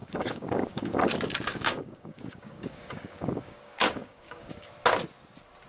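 A blade cutting and scraping through resin-wet fiberglass cloth along a PVC pipe, a dense run of scratchy crackling for about two seconds. Two sharp knocks follow, about a second apart.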